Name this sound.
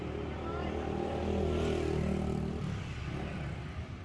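vehicle engine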